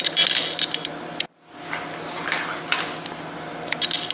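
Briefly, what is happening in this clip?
Handling noise: irregular light clicks, taps and rustles as a spray paint can is held and turned close to the microphone.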